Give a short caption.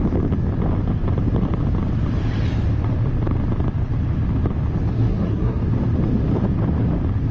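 Wind buffeting the microphone of a moving vehicle, with the vehicle's road rumble underneath: a steady low rumble, with a few brief hissy swells.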